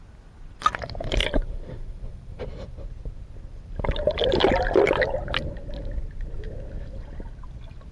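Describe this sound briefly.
Swimming pool water sloshing and splashing around a camera as it is handled and lowered under the surface.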